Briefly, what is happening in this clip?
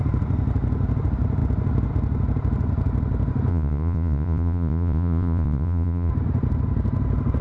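Suzuki DR-Z400 supermoto's single-cylinder four-stroke engine idling at a standstill.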